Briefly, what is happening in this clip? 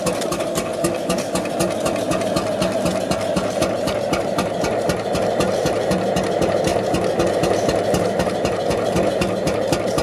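Mietz & Weiss two-stroke oil engine running steadily, with a fast, even beat.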